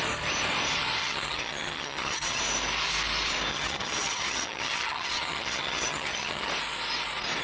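Steady rushing noise with a slowly sweeping, hollow phasing quality, cutting in suddenly at the start.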